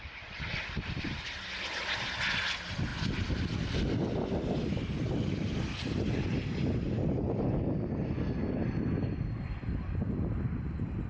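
Hawker Beechcraft 400XP's twin Pratt & Whitney Canada JT15D turbofans on the landing roll: a steady jet roar, loudest about one and a half to two and a half seconds in, with high whines that slide slowly down in pitch through the second half as the engines spool down.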